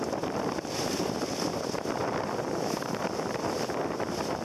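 Wind buffeting the microphone over the rush of choppy, wind-whipped sea water, a dense steady noise that surges and eases throughout.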